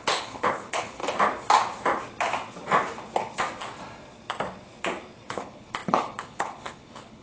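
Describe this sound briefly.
Table tennis rally.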